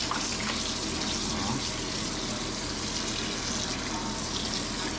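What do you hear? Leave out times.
Kitchen tap running steadily into a sink while meat is rinsed under it.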